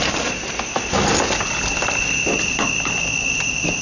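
Scattered footsteps, with small knocks and scuffs of people moving about a room strewn with debris, over a steady high-pitched whine or drone that holds two constant pitches.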